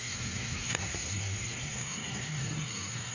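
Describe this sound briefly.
Rustle and low rumble of a handheld phone being carried while walking outdoors, over a steady high hiss.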